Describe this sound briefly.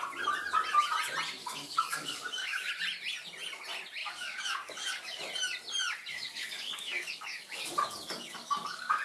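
Young Appenzeller Spitzhauben chickens calling continuously: many overlapping high peeps and squawks mixed with lower clucks, noisy while they are caught by hand and put into a carrier box.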